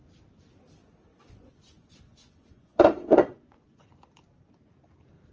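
Handling noises while a cheesecake is unmolded from its collar strip. Faint light clicks and rustles run throughout, then two loud, short rubbing scrapes follow each other closely about two and a half seconds in.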